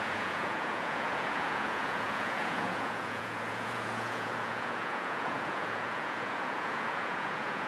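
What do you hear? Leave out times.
Steady city road traffic: the noise of cars passing along the street.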